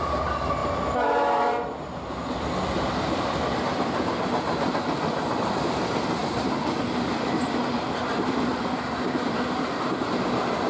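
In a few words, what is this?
freight train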